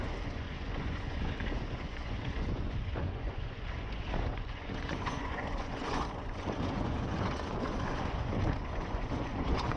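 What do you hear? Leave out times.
Scott Spark 29er full-suspension mountain bike riding fast over a dirt and gravel track: tyres crunching over stones and wind rushing on the microphone.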